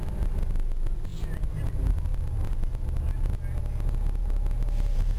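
Gillig transit bus under way, heard from inside the passenger cabin: a loud, steady low rumble of engine and road noise.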